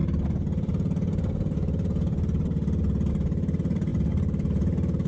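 Small inboard engine of a motorized outrigger banca running steadily at constant speed, its firing pulses even throughout, over the rush and splash of choppy water against the hull.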